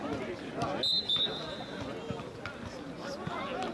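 Referee's whistle blown twice in quick succession, two short shrill blasts about a second in.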